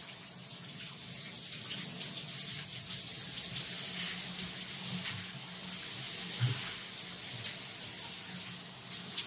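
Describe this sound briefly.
Thin stream of water running from a faucet into a ceramic sink, a steady hiss broken by many small irregular splashes as a kitten paws at and pushes its head into the stream.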